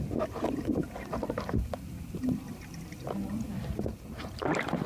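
Water splashing and sloshing in irregular strokes, with a louder splash near the end.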